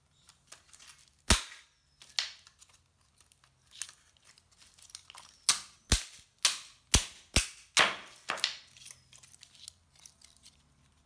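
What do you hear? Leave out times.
Sharp cracks and snaps of a TV antenna booster's black plastic case being broken apart.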